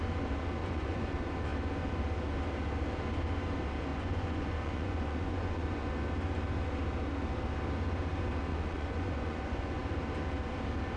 Sound effects > Other mechanisms, engines, machines
Ferryboat engine and exhaust system at cruise speed. Recorded between Calapan city and Batangas city (Philippines), in August 2025, with a Zoom H5studio (built-in XY microphones).